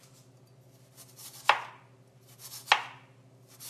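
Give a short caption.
Chef's knife slicing thin rounds off a raw potato, each stroke ending in a sharp knock on a wooden cutting board.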